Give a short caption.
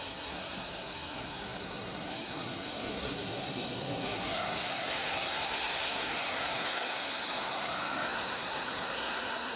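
F-35B Lightning II's Pratt & Whitney F135 jet engine idling on the ground.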